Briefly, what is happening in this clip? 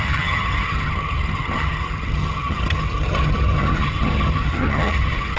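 Off-road dirt bike engine revving up and down as it is ridden hard over rough trail, with sharp knocks from the bike striking rocks and bumps.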